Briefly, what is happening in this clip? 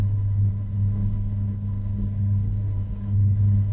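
Steady low background hum picked up by the microphone, with no other sound.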